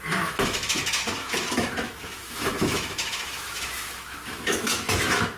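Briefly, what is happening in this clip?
Stepladder being moved and set in place against a mop handle.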